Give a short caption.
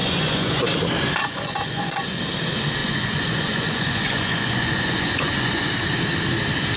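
Portable gas-canister camp stove burning with a steady hiss under a frying pan, with a few light clicks of tongs and metal.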